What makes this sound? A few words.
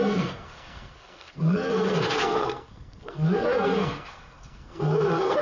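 big cat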